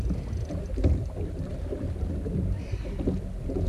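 Wind rumbling on the microphone, with water lapping and knocking against the hull of a small fishing boat.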